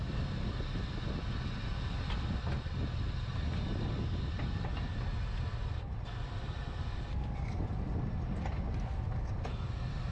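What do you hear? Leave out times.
Small fishing boat's engine running steadily, with scattered knocks and rattles as a steel-framed king crab pot is handled and set down on deck.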